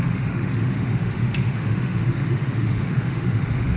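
Steady fan hum with a light hiss, with a single short click about one and a half seconds in.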